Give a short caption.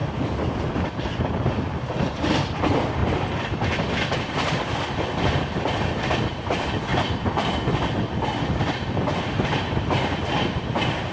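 Passenger train running at speed, heard from the open doorway of a coach: a steady rumble of wheels on the rails with a continual clickety-clack of wheels over rail joints.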